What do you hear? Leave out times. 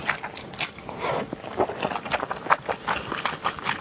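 Close-miked eating sounds from a mouthful of spicy stir-fried gopchang (intestines) with chewy Chinese glass noodles: wet chewing and slurping of noodles, with many short smacking clicks.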